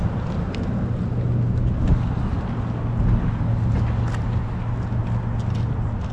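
Steady low rumble of a car driving, heard from inside the cabin: engine hum and tyre and road noise.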